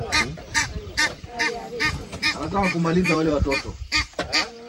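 Wild ducks calling in a steady, rapid run of quacks, two to three a second, the flock sounding off as a lioness stalks it.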